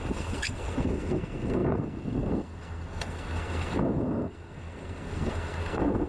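Wind buffeting the microphone over small waves lapping against a small boat's hull, a steady rough rumble with irregular surges. A short rising squeak sounds about half a second in.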